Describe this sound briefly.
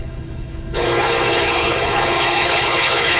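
Norfolk Southern EMD SD70ACe diesel locomotive approaching with its engine rumbling and sounding its air horn in several long blasts with a short one between them.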